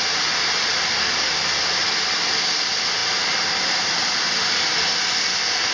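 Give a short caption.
Dornier 228's twin Garrett turboprop engines idling steadily on the ground, a constant turbine whine with a high steady tone over the propeller noise.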